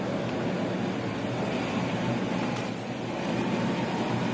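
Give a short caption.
Robopac Rotoplat 708 turntable stretch wrapper running: a steady machine hum and whir as the turntable spins the pallet and stretch film pays out from the carriage.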